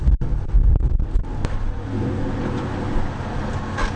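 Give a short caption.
Ford Mustang GT's 5.0-litre V8 engine running as the car is driven slowly, its exhaust note swelling and easing a few times.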